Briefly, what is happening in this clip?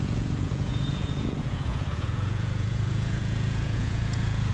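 KTM Duke 390's single-cylinder engine accelerating hard through the gears.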